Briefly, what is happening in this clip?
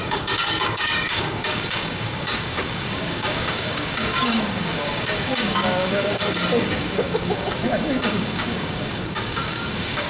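Metal spatula and fork clacking and scraping rapidly on a steel hibachi griddle as fried rice is chopped and stirred, over a steady sizzle.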